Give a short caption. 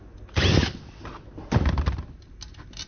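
Clunks, clicks and clatter of sheet-metal heater-kit parts and tools being handled on a metal workbench.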